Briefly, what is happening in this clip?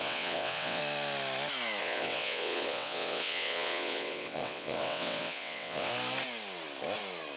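Farmertec MS360 kit chainsaw, a Stihl 036 clone with a two-stroke engine, revved up and down again and again.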